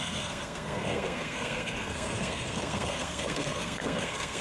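Radio-controlled monster trucks racing: a steady mechanical running noise from their drivetrains and tyres on artificial turf. A few sharp knocks near the end as a truck comes down off a jump.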